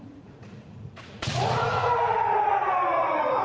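A sharp crack about half a second in, then a kendo fencer's long kiai shout that starts loud about a second in and slowly falls in pitch as it is held.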